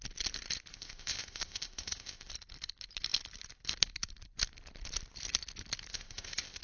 Sound effects > Objects / House appliances
Subject : Handling noises of a Fidget toy, a infinity cube thing. Date YMD : 2025 06 08 Location : Albi 81000 Tarn Occitanie France. Indoors Hardware : Tascam FR-AV2, Rode NT5. Weather : Night time Processing : Trimmed in Audacity.